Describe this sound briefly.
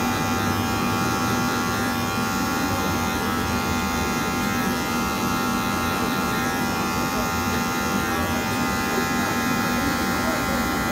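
Electric hair clippers running with a steady buzz as the blades fade short hair on the side and back of a head.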